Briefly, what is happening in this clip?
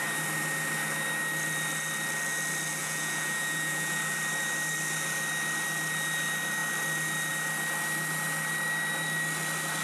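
Benchtop spindle sander running steadily with a high whine while a wooden plaque is sanded against its spinning drum.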